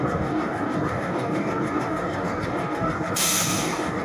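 Diesel engine of a Valmet reach stacker running steadily as it carries a container. About three and a half seconds in there is a short, sharp hiss of air.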